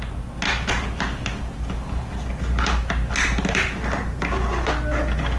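Large plastic building blocks clicking and knocking as they are pressed together and set down on a tabletop: a quick run of four sharp clicks about half a second in, then scattered single clicks.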